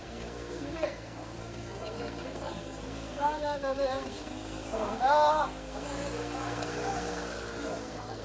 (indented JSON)
{
  "title": "Rue Bab Doukkala, Marrakesch, Marokko - walk along street market",
  "date": "2014-02-25 13:40:00",
  "description": "walk along the street market in Rue Bab Doukkala.\n(Sony D50, DPA4060)",
  "latitude": "31.63",
  "longitude": "-8.00",
  "timezone": "Africa/Casablanca"
}